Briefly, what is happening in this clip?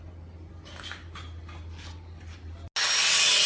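Workshop handling sounds.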